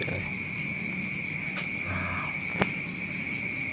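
Steady high-pitched background drone with a low hum under it, and a few faint clicks, the sharpest about two and a half seconds in.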